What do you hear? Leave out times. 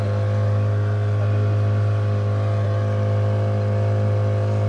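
Motorboat engine running at a constant speed, a steady low drone that holds unchanged throughout.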